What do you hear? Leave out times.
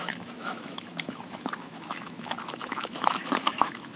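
German Shepherd mix eating a raw diet of ground meat and chicken feet from a stainless steel bowl: close-up chewing, with irregular sharp clicks and crunches throughout.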